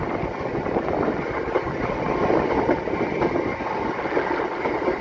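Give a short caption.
South Western Railway Class 455 electric multiple unit running past on the tracks below, a steady rumble with its wheels clattering over the rail joints and points.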